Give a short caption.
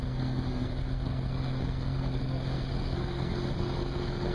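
Sea-Doo personal watercraft engine running at a steady cruise, around 4,800 rpm, with wind buffeting the microphone and water rushing under the hull. There is one short click late on.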